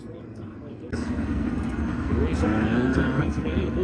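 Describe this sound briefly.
A pack of USAC midget race cars running at pace speed around the dirt oval under caution, their engines droning together.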